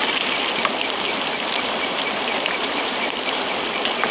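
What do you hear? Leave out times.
Bacon sizzling and spitting in a pan over a wood fire, a dense hiss full of sharp pops.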